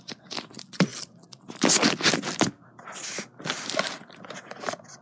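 Handling noise close to the microphone: a run of scrapes, knocks and crackles from something stiff being handled, with a sharp knock about half a second in and the loudest cluster about one and a half seconds in.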